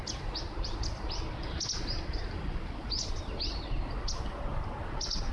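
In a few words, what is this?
bird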